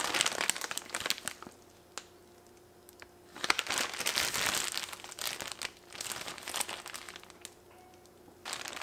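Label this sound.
plastic packaging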